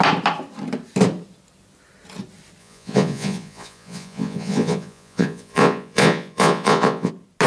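Small hammer tapping on a wooden picture frame to seat its 45-degree mitred corner joints: a few quick taps at the start, soft cloth rubbing in the middle, then a run of about seven sharp taps near the end.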